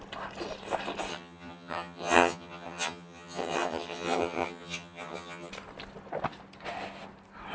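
A person biting into and chewing a large piece of meat in spicy sauce close to the microphone: a string of irregular bite, chew and mouth clicks, with one louder bite about two seconds in.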